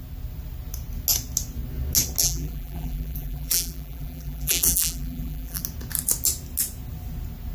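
A series of sharp, separate plastic clicks and taps, about a dozen spread over several seconds, from handling and opening a small plastic jar of loose glitter.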